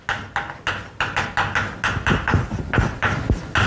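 Chalk writing on a blackboard: a quick, irregular run of sharp taps and short scrapes, about three or four a second, as capital letters are written.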